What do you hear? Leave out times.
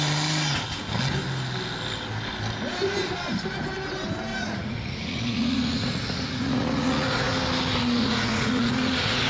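Turbocharged diesel engines of pulling tractors held at high, steady revs under full load as they drag the weight sled.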